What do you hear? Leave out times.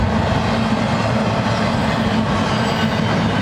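Double-stack intermodal container train passing, its well cars rolling by in a steady rumble and clatter of wheels on rail.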